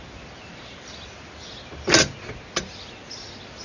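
A sharp knock about two seconds in, then a lighter click, from the cross bar and its mounting hardware being handled against the roof rail.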